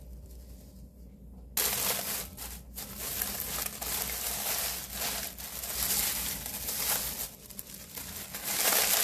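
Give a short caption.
Dry roasted laver (gim) sheets being handled, torn and crumpled, with scattered crinkles and crackles.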